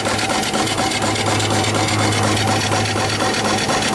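Small steam engine running steadily at speed, its exhaust beating in a fast, even rhythm over a steady hum, as it drives a belted generator that is charging a battery.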